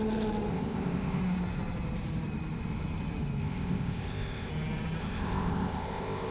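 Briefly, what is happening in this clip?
Racing kart engine running at high revs on a wet track.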